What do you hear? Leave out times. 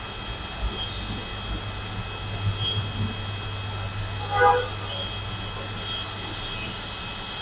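High-speed dental handpiece whining with thin high-pitched tones that swell and fade unevenly as its bur cuts the labial face of an upper front tooth for a crown preparation.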